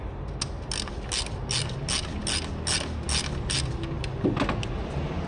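Ratchet wrench clicking in an even rhythm, about three strokes a second, stopping about four seconds in, followed by a couple of light knocks.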